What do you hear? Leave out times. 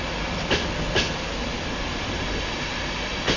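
A train rolling past, its wheels clicking over rail joints in groups of two to four above a steady rumble.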